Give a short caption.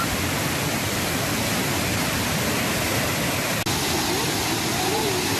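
Waterfall pouring into a rock pool.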